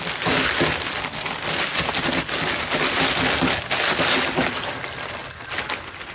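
Zipper-lock plastic bag crinkling and rustling in several bursts as a salt-cured slab of pork belly is shaken and pushed out of it onto a table.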